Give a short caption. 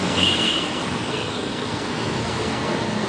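Steady street traffic noise from passing motor vehicles.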